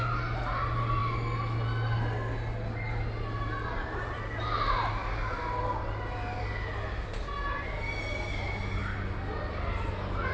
Brussels, Avenue Saint-Augustin, schoolyard